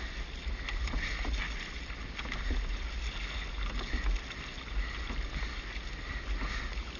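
Oar strokes swishing through calm water beside a wooden rowing boat, with soft watery swells recurring about every second and a half. A low rumble of wind on the microphone sits underneath.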